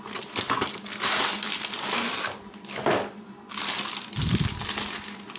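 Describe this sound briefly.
Cardboard fan box and packaging being handled and rustled as a ceiling fan blade is taken out, with scattered knocks.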